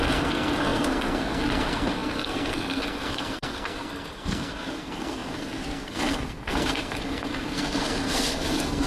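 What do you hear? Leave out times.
Mountain bike riding down a forest trail: a steady rumble of tyres rolling over the ground and the bike rattling, with wind on the camera microphone.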